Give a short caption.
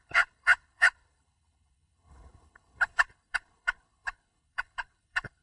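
Wild turkey yelping.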